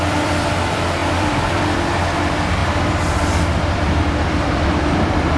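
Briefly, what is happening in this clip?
A diesel locomotive-hauled commuter train pulling out past the platform: a steady low engine hum with tones that drift slightly in pitch, mixed with rolling coach noise.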